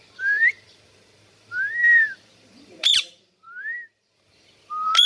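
Indian ringneck parakeet calling: four short whistled notes, mostly rising glides with one arched up and down, and two sharp screeches, one in the middle and one capping the last whistle near the end.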